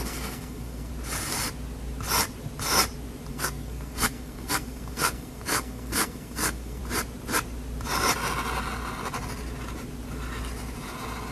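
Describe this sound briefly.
Faber-Castell Hexo fountain pen with an extra-fine nib scratching on sketchbook paper.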